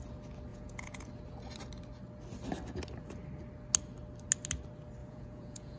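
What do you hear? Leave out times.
Steel depinning pick scraping and clicking against a small plastic wiring-harness connector as it is levered in to pry up the connector's primary lock.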